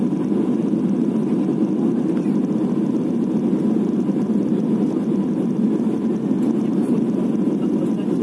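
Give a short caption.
Steady cabin roar of an Airbus A320-family jet airliner in flight, heard from a window seat: engine and airflow noise, with a faint steady whine above it.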